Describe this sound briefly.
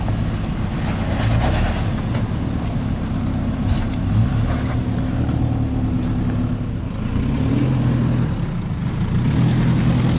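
Four-wheel-drive engines working at low revs as the vehicles crawl over rock, the pitch rising and falling with the throttle.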